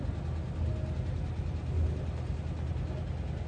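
Low, steady background rumble with a faint haze of noise above it.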